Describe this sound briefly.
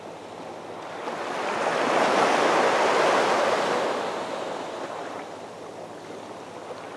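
Small waves washing up onto a sandy beach among rocks.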